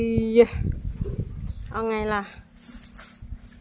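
A woman's voice, first a drawn-out "oh" and then a short phrase about two seconds in, with low rumbling noise between them and a brief hiss near the end.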